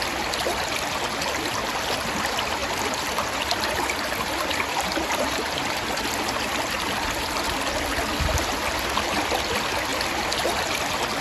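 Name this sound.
stream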